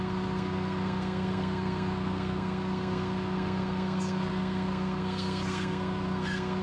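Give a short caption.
Corley circle sawmill running steadily at one constant pitch and not cutting.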